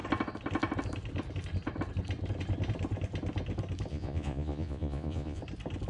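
Grinder running and grinding steel, a rough, rapidly pulsing grind that starts abruptly. It is smoothing a raised, rough spot on a rebuilt excavator track adjuster part so it will slide through its bush.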